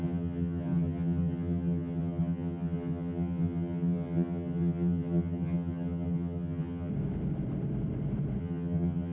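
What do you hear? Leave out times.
Steady low rumble inside the cabin of a Boeing 737-800 taxiing, its CFM56 jet engines at low taxi thrust.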